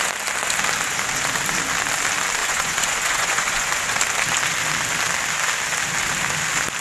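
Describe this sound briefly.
Heavy rain falling onto puddles and muddy ground: a steady, dense hiss of splashing drops.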